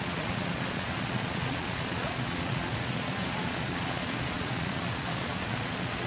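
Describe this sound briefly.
The Rain Vortex, a tall indoor waterfall pouring down as a column of water into a pool, gives a steady, even rush of falling water.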